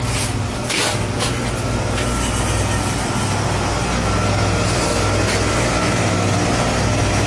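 Steady low hum of a store's background, with a faint high tone, a sharp click about half a second in and a couple of fainter clicks later.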